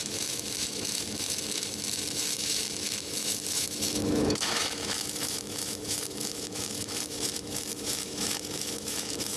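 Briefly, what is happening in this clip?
Pulsed stick-welding arc crackling steadily from a 3/32-inch 7018 electrode on an HTP Invertig 221 inverter, with the pulse set to 3 Hz, over a steady hum.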